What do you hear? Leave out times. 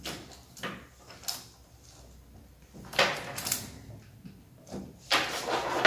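Steel saw chain of a Riwall RECS 2040 electric chainsaw rattling and clinking as it is handled and fitted around its 16-inch bar, in a few short bursts of rattling.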